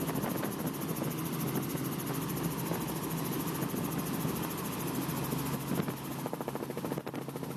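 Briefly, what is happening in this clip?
Light aircraft's engine running with a steady drone, heard from inside the cabin during the takeoff run and climb-out.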